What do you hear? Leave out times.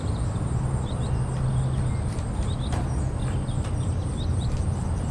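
Insects, likely crickets, trilling steadily in a fast, high-pitched pulse, with short bird chirps here and there and a few faint clicks as the cutting is worked into the soil tray.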